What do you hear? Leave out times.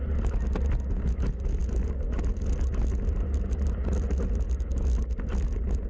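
Mountain bike descending a rough dirt forest trail, heard from a camera on the rider: a loud low rumble of wind and trail vibration with scattered clicks and rattles from the bike over roots and stones.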